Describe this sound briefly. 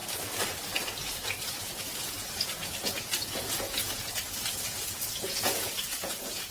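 Hot oil sizzling and crackling steadily under a flat shredded-vegetable patty frying in a non-stick pan.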